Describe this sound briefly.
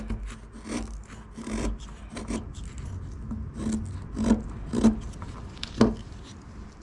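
Folding knife blade carving wood.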